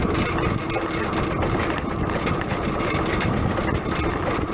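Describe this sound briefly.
Steady rushing wind and road noise from a bicycle riding along a paved highway.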